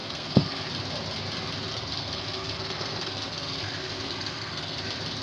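Goat meat curry boiling hard in a steel pot, giving a steady bubbling hiss, while a wooden spatula stirs through it. About half a second in, the spatula knocks once sharply against the pot.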